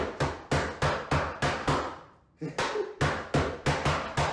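Hands slapping a tabletop in a fast, even rhythm: sharp slaps about three a second, with a brief pause about two seconds in.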